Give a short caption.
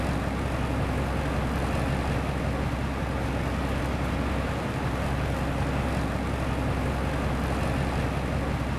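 Railway rotary snowplow working through packed snow: a steady heavy engine drone under the rushing of the spinning rotor throwing snow.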